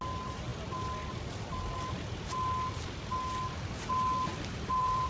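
Truck's backup alarm beeping at an even pace, a little over one beep a second, louder near the end, over a low engine rumble.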